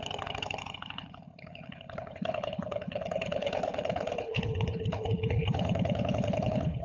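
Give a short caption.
Harley-Davidson V-twin motorcycle engine running under way.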